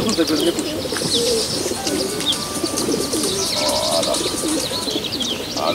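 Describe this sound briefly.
A large flock of racing pigeons cooing together in their transport crates, a dense continuous murmur of overlapping coos, with high bird chirps scattered over it.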